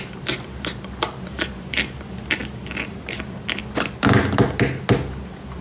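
Light taps on a phone as it is handled, about three a second, with a louder cluster of knocks a little past four seconds in.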